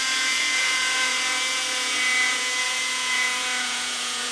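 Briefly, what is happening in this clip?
Handheld electric sander with a round pad running against wood, a steady motor whine whose pitch dips slightly as it is pressed into the work.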